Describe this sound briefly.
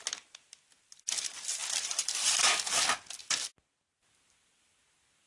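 Plastic wrap crinkling in two bouts as trays of frozen gyoza are handled.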